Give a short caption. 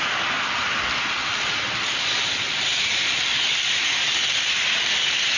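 Märklin H0 ICE 4 model train running on Märklin C-track: a steady rolling rumble of the wheels and the motor car's hum.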